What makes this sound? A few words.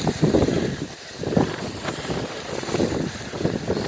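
wind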